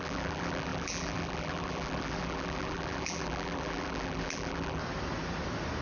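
Four short, sharp clicks spaced one to two seconds apart, the last one faint, over a steady hiss.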